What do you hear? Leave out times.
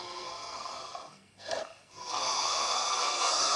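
A big cat growling in three long, raspy growls.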